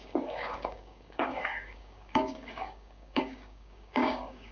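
Wooden spoon stirring gnocchi through thick tomato sauce in a pan: five strokes about a second apart, each sharp at the start and trailing off quickly.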